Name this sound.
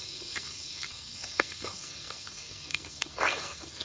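insect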